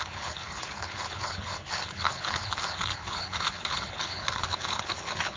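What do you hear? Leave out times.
Several bamboo rats gnawing on green bamboo stalks with their incisors: a dense, fast crunching and scraping of teeth on bamboo that keeps going throughout.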